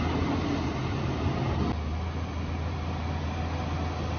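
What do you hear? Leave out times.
Bulldozer diesel engine running steadily with heavy machinery noise.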